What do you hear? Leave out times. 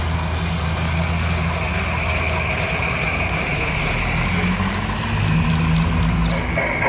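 Large-scale model steam locomotives running on a garden railway, giving a steady low running hum over a steady high drone.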